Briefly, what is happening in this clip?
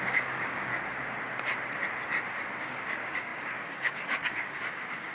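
A dog panting, with scattered small clicks and rustles.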